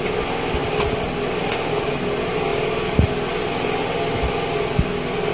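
Steady mechanical hum, with a few soft low thumps about two and a half and four and a half seconds in.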